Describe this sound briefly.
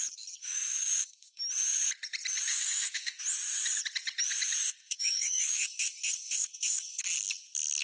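Swiftlet roosting-call lure recording ('suara inap').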